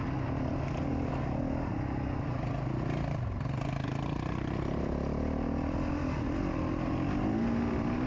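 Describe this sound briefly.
Quad bike engine running while riding along a dirt trail, its pitch rising and falling with the throttle, over a constant rumble of engine and track noise.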